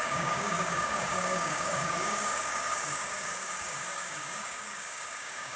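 Model jet turbine of a scale F-5 Tiger RC jet running on the ground: a steady whine over a hissing rush. A high whistle in the turbine climbs about two and a half seconds in, holds, and falls back near the end.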